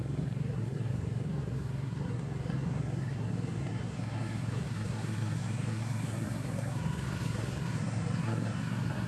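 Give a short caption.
Toro TimeCutter zero-turn mower's 22.5 hp Toro engine running steadily as the mower drives across the lawn.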